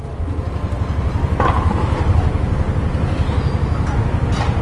Zhongzhi Rd., Yuli Township - small Town
small Town, Sitting under a tree
Zoom H2n MS +XY
Yuli Township, Hualien County, Taiwan, 7 September